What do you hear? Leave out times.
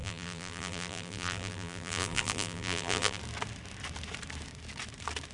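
Dry, gritty chunk of sand cement broken and crumbled by hand: irregular crunching and cracking with grit falling.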